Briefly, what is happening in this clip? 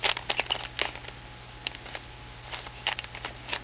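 3x3 Rubik's Cube being solved by hand: its plastic layers turned in quick, irregular runs of clicks and clacks. A steady low hum runs underneath.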